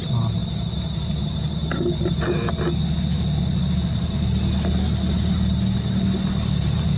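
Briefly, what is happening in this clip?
Steady, high-pitched drone of insects.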